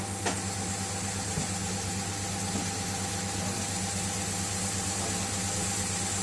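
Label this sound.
spoon stirring pan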